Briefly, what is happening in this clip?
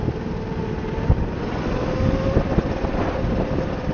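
Go-kart engine heard from on board the moving kart, its pitch rising and falling as the kart accelerates along the straights and slows into corners, over a low rumble.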